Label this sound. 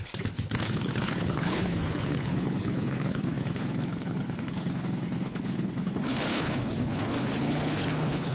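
motorcycle engine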